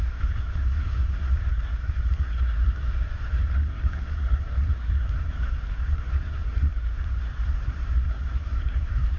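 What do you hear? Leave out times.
Harley-Davidson Dyna Super Glide's air-cooled Twin Cam 96 V-twin running steadily as the motorcycle cruises at a constant speed, a deep, even rumble with no revving or gear changes.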